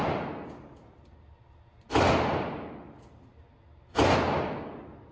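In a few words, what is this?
pistol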